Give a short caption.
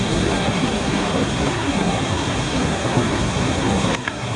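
Steady rushing of water where the mill race outflow pours back into the river.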